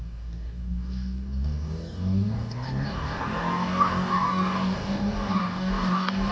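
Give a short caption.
Engine of a 200-horsepower SEAT Ibiza heard from inside the cabin while driving.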